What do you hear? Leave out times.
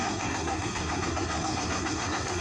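Hydraulic rock breaker on a CAT 320D excavator hammering rock in fast, continuous blows, over the steady run of the excavator's diesel engine.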